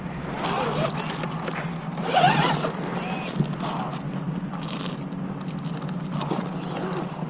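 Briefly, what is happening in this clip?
Electric motors and geared drivetrains of 1/10-scale RC rock crawlers whining in short bursts, the pitch rising and falling as the throttle is worked while they crawl over rock.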